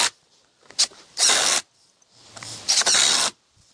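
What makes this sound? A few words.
cordless drill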